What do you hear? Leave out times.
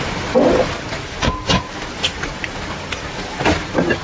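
Eggs being tapped and cracked on the rim of a plastic mixing bowl, one after another: a series of sharp knocks and cracks, several in quick pairs, some with a short ringing tone.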